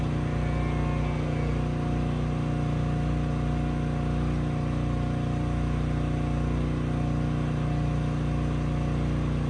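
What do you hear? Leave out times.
Motorized feed cart's motor running steadily as the cart moves along a feed alley, a constant mechanical hum with a low, fast pulsing.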